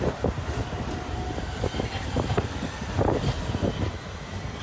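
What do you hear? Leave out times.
R46 subway train pulling away, its wheels clicking and clattering over the rail joints as the cars pass. The rumble and clicking grow softer as the last car draws off down the track.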